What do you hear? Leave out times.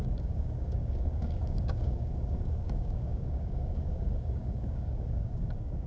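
Wind buffeting an outdoor camera microphone.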